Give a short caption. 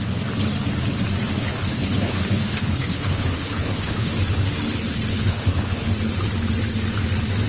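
Food sizzling as it fries in a hot pan or on a griddle, a steady crackling hiss, with a low steady hum underneath.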